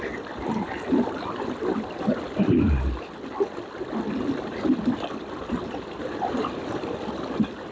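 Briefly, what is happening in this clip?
Water rushing over a rock lip at the top of a waterfall, heard at close range.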